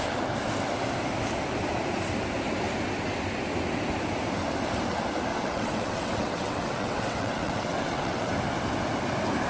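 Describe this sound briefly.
River water rushing over stones in shallow rapids, a steady rushing noise.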